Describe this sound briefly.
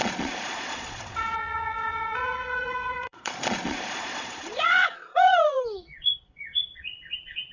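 A run of short beeps, falling glides and a fast string of high beeps.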